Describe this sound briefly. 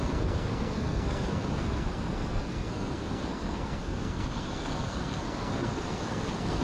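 Ocean surf breaking on rocky shore in a steady, continuous wash, with wind buffeting the microphone.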